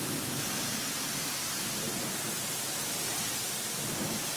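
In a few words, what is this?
pressure washer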